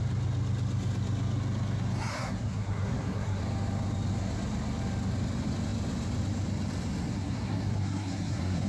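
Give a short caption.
GE diesel-electric freight locomotives, an AC45CCTE leading and an AC4400CW trailing, passing close by under power with a deep, steady engine drone.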